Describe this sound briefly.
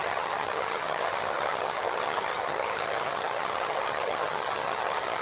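Shallow creek babbling steadily over rocks, an even, unbroken rush of flowing water.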